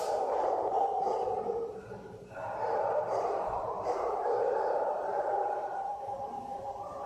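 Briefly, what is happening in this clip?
Many dogs barking and yipping at once in a shelter kennel block: a loud, near-continuous din with brief lulls.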